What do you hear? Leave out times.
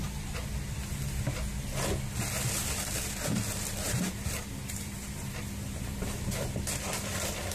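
Clear plastic packaging and T-shirt fabric being handled: scattered crinkles and rustles of the plastic bags, with a few sharp crackles.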